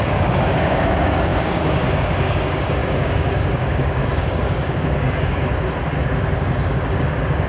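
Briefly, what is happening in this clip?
Freight train rolling past: a steady rumble of rail cars on the track.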